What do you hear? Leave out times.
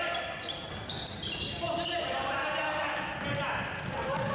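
Basketball game sounds in a large echoing gym: a ball bouncing repeatedly on the wooden court floor, with players' and onlookers' voices calling out throughout.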